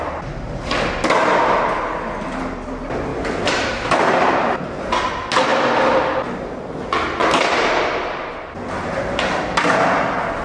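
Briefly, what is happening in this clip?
Skateboard wheels rolling on concrete, broken again and again by sharp clacks of boards popping off the ground and slapping back down, echoing in an underground car park.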